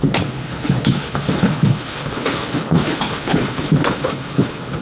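Irregular soft knocks and sharp clicks from someone walking with a handheld camera: footsteps and handling noise, a few per second.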